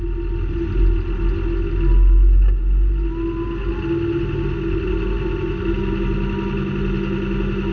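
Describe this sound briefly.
A John Deere 6930 Premium tractor's six-cylinder diesel engine runs steadily as the tractor drives along, heard close up. The drone carries a steady whine that wavers slightly in pitch, with a heavy low rumble that grows louder at times.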